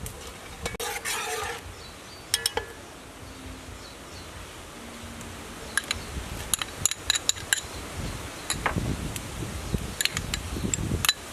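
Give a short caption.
A metal spoon stirring and scraping in an aluminium pot of broth, with repeated sharp clinks against the pot.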